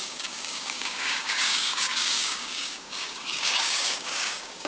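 Paper and a plastic sleeve rustling and rubbing on a desk as a sheet of stamps is handled and slid into the pages of a diary, with a few small ticks of paper being moved.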